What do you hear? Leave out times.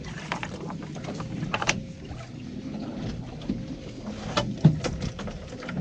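Fishing boat's engine idling with a steady low hum. Irregular sharp knocks and clunks break in over it, about seven in all.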